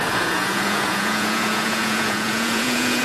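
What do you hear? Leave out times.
Hamilton Beach smoothie blender with a 650-watt motor spinning its steel blades through a jar of red icy drink.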